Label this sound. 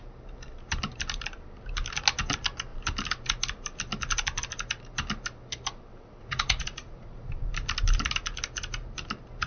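mechanical keyboard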